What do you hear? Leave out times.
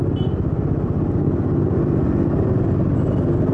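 Motorcycle engine running under way on the road, heard from on board.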